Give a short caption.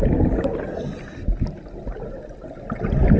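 Scuba diver breathing underwater through a regulator.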